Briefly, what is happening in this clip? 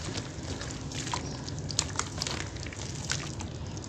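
Hands squeezing and squishing wet cement paste in a basin of water, with many short wet splats and drips.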